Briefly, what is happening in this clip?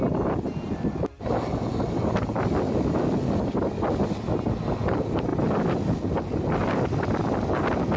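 Wind rushing over the microphone with continual rattling and knocking as a bicycle rides over a rough, rutted dirt track.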